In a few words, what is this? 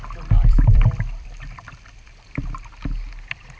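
rushing water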